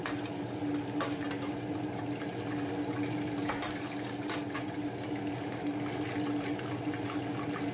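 Chicken pieces frying in a pot of hot oil, a steady sizzle, with a stainless steel slotted spoon clinking against the pot several times in the first half as pieces are lifted out. A steady low hum runs underneath.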